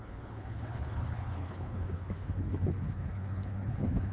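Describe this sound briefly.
Flatbed truck engine running with road noise, heard from the open deck. The sound grows steadily louder as the ride goes on.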